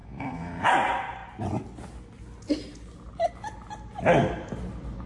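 Husky vocalizing in short, loud barks and yips, three main cries with falling pitch about a second in, near two seconds and past four seconds, with quieter whimpers between.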